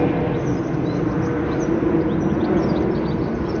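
Steady vehicle rumble with a faint, even hum underneath.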